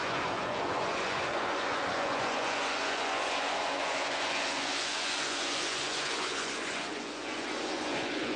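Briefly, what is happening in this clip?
A pack of speedway motorcycles racing, their 500 cc single-cylinder engines running hard. The engine pitch keeps rising and falling as the riders go round the track.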